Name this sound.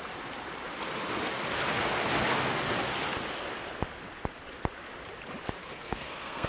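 ocean waves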